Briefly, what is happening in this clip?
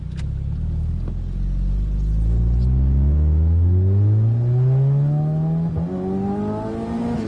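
Turbocharged Honda D16 SOHC four-cylinder engine, heard from inside the car, pulling hard under acceleration.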